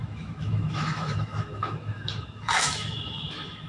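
Soft chewing and hand-eating sounds, then about two and a half seconds in one sharp, crisp crackle of a papadam being snapped.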